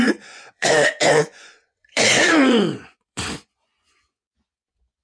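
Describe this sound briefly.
A person coughing in a short fit.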